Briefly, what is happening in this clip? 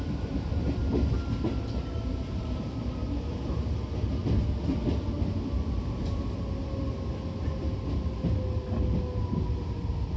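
Tokyu 8500 series electric train running: a steady rumble with wheel clicks over rail joints, and a traction-motor whine that falls slowly and steadily in pitch as the train slows.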